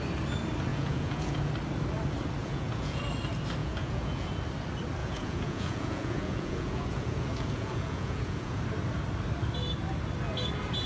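Steady low rumble of street traffic, with people talking in the background.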